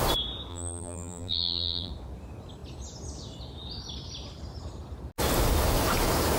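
Small woodland birds singing: a few short, high chirping phrases over a quiet background. Before and after them there is a steady outdoor hiss, which returns suddenly about five seconds in.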